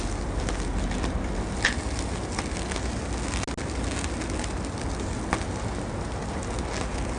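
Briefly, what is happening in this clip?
Open fire flaring under a grill grate of meat (animal hearts): a steady crackling hiss with frequent sharp pops, over a low rumble.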